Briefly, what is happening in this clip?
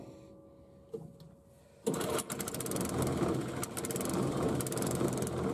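Small gasoline engine on an irrigation wheel-line mover being pull-started again and again. It gives a few short bursts.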